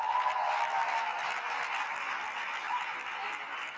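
A crowd of students applauding and cheering, with a few voices calling out over the clapping early on. The noise eases a little near the end.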